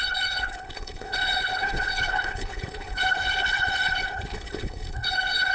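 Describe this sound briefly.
Bicycle brakes squealing under braking down a steep loose-gravel descent.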